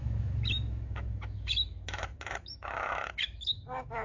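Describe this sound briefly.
Javan myna (jalak kebo) singing: a few sharp calls.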